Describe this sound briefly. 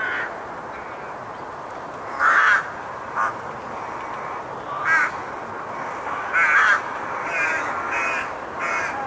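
Rooks cawing: many short calls at uneven intervals over the first two-thirds.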